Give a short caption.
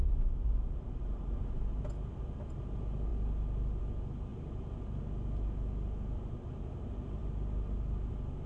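A car driving at road speed, tyre and engine noise heard from inside the cabin, with a hum that falls in pitch as it slows.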